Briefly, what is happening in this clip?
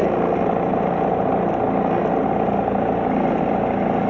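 Tohatsu 5 hp outboard motor running at a steady speed, pushing a small boat along.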